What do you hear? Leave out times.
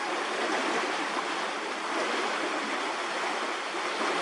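Steady rushing background noise, even throughout, with no distinct events.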